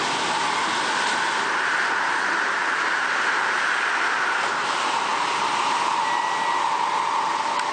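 Steady running noise inside an MTR K-Train carriage on the move: wheels on rail and rushing air form an even, loud drone. A brief faint whistle-like tone comes about five and a half seconds in.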